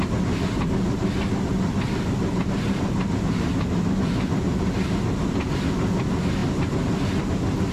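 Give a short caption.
Steam train on the Furka rack railway running steadily along the track: a constant rumble with an even, rhythmic beat.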